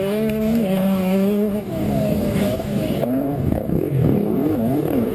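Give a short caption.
KTM 125 SX single-cylinder two-stroke motocross engine revving hard, heard from on the bike. Its pitch climbs and drops over and over with throttle and gear changes.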